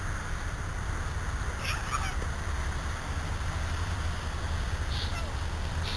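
Wind rumbling steadily on the microphone, with a short call about two seconds in and a briefer one near five seconds in.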